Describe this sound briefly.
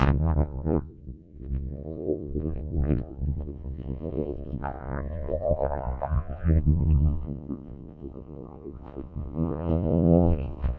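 Water sloshing and splashing as a person wades through a stream pool and gropes under rocks by hand.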